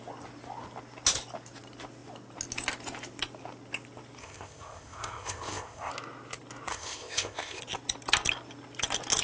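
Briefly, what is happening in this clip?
Close-up eating of steamed shellfish: chewing and biting, with scattered clicks and clinks of chopsticks against clam and scallop shells and the pot.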